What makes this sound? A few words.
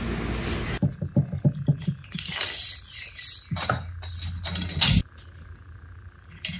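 power tool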